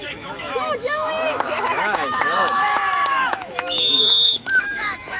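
Several voices overlap and call out at once, building about half a second in, with no clear words. About three and a half seconds in, a referee's whistle gives one short, steady, high blast.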